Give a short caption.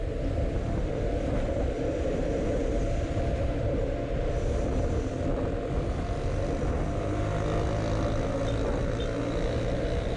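Steady wind noise rumbling on the microphone of a camera riding along on a moving bicycle, mixed with road noise.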